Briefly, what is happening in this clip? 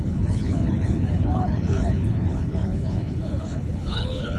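Loud, steady low roar of an airliner cabin in flight, engine and airflow noise, during an emergency approach with passengers braced. Scattered voices of passengers call out and murmur over it.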